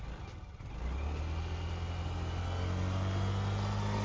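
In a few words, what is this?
scooter engine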